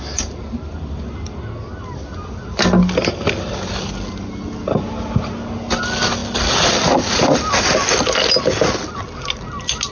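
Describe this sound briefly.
Metal parts of a Suzuki RM85 two-stroke engine being handled and fitted on its crankcases.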